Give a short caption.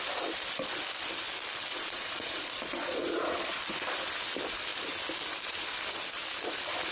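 Onions and ground spices sizzling in hot oil in a metal kadai.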